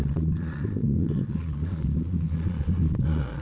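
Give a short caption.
Wind buffeting the microphone on an open snowy mountainside, heard as a steady, uneven low rumble.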